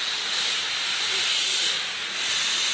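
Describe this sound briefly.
Two steam locomotives, one of them 35006, moving slowly tender-first and hissing steam from around the cylinders in uneven pulses that grow louder as they draw close.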